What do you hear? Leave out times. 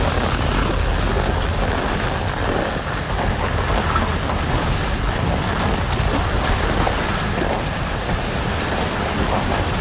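Skis sliding and scraping over packed snow, with wind buffeting the microphone.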